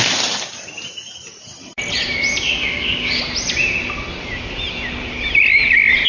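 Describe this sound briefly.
Machete blade chopping and whittling a thin wooden stick against a log: scattered sharp knocks.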